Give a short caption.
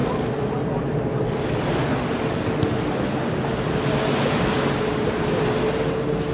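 Sea surf breaking and washing up a beach.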